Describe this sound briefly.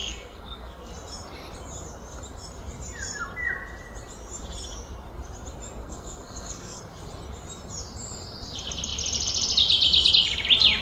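Birds calling and chirping.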